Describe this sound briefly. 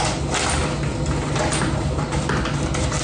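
Plastic vacuum-seal bag rustling and crinkling in short, irregular bursts as it is handled, over a steady low hum.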